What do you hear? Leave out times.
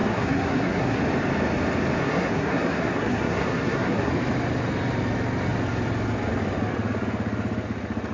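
ATV engine running steadily while riding.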